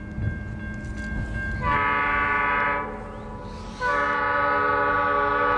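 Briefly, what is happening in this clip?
Diesel locomotive horn on an approaching freight train, a chord of several notes blown in repeated long blasts with a couple of short ones, the pattern sounded for road crossings. A low rumble of the train runs underneath.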